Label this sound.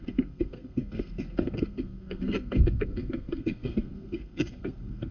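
chicken pecking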